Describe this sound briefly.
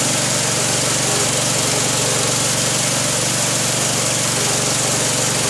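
1985 Wood-Mizer LT-30 portable band sawmill running, its engine droning steadily with the band blade turning.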